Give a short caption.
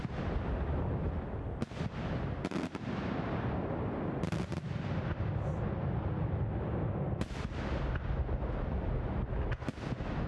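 Daytime fireworks barrage.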